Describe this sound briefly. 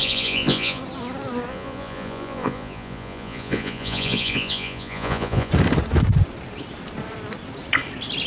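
Small birds calling faintly.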